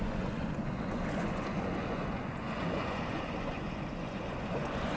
Blankenberge, Belgique - The sea
Recording of the sea near a jetty. A medical helicopter is passing.
Blankenberge, Belgium, November 2018